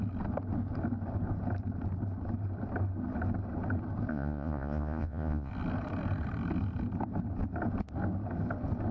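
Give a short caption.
Wind rushing over the microphone of a camera riding along on a cyclocross bike, a steady low rumble, with frequent small clicks and knocks from the bike rattling over rough ground.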